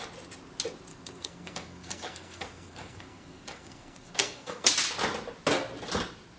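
Light clicks and scrapes of a small metal tool on a PS4 Slim motherboard, working the CR2032 coin-cell battery out of its holder. A louder run of clicks and scraping comes about four and a half to six and a half seconds in.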